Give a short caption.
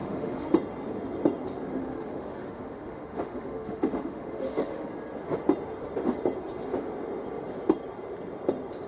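Thameslink Class 700 electric train moving slowly through the platform, a steady rumble with its wheels clicking and clacking sharply over the rail joints.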